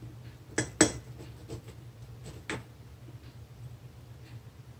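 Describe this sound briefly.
A table knife and fingers tapping and clicking lightly against a ceramic plate as bread is cut and the pieces are handled.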